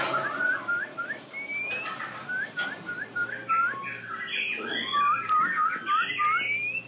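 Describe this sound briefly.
Oriental magpie-robins singing: bursts of rapid, short whistled notes and chirps, with a few soft knocks in between.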